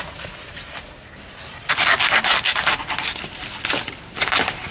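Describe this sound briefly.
Food-preparation handling noises.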